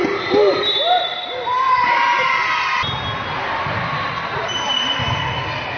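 Girls' voices cheering and calling out, echoing in a large gym. About two and a half seconds in this gives way to quieter hall noise.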